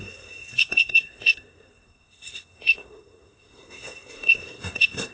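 Konnwei handheld car battery tester beeping once with each button press as its menu is stepped through: seven short high beeps, four in quick succession about a second in, one near three seconds, and two more near the end.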